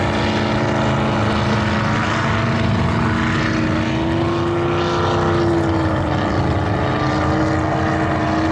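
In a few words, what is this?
speedboat engine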